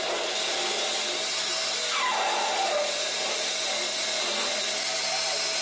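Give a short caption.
CNC lathe turning a metal bar with a carbide insert: a steady machine whine over a continuous hiss, with a few brief falling pitch sweeps.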